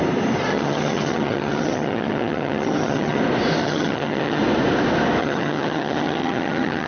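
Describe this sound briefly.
InterCity 125 High Speed Train's Mark 3 coaches passing at speed: a steady rumble of steel wheels on rail that grows louder as the rear Class 43 power car draws near.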